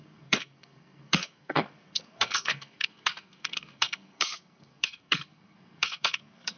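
Computer keyboard typing: separate keystroke clicks at an irregular pace, some in quick runs.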